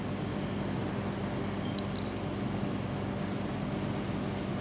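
Scissors snip once at a burnt matchstick tip: a single sharp metallic click with a brief high ring about two seconds in. A steady room hum runs underneath.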